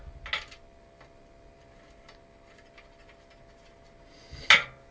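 Small clicks and taps of screws and a screwdriver being handled against a PC power supply's metal mounting bracket while it is screwed on. There are a few light clicks, a sharper click about a second before the end, then a dull knock.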